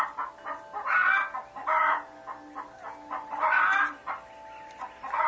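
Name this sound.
chicken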